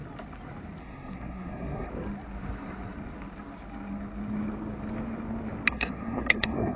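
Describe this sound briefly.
Riding a bicycle along an asphalt street.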